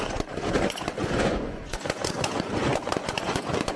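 Small-arms blank gunfire in a WW2 battle reenactment: a rapid, irregular string of sharp shots, several a second, with more distant popping between them.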